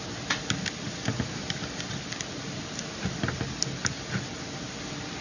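A run of small, light plastic clicks and taps as a Samsung Galaxy S2 phone is handled and its plastic back cover is pressed and clipped into place. The two sharpest clicks come about three and a half seconds in.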